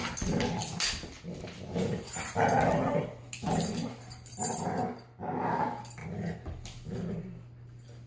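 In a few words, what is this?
puppy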